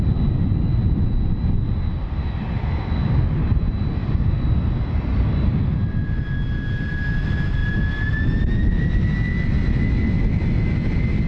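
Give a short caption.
Jet airliner's engines running loud.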